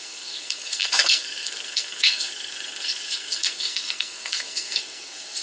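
A plastic sunscreen bottle's flip-top cap being snapped open and the bottle handled: a run of sharp plastic clicks and small taps. The loudest come about a second in and again a second later, followed by a patter of lighter clicks.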